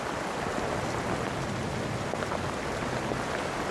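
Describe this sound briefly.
Steady rain: an even hiss with scattered drops ticking.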